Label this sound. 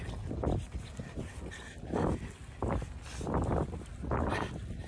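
breathing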